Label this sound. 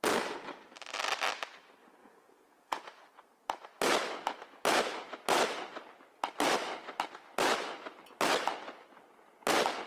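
fireworks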